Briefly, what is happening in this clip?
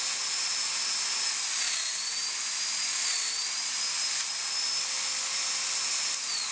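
Festool Domino joiner cutting mortises: the motor starts up with a high whine and runs steadily, its pitch sagging in two pairs of brief dips as the cutter plunges into the wood.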